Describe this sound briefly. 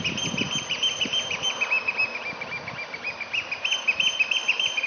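Eurasian oystercatcher display calling: long runs of rapid, loud piping notes that break off briefly several times and start again, the courtship and territorial display of the breeding season.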